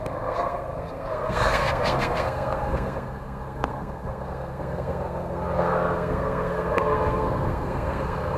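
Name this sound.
fire engine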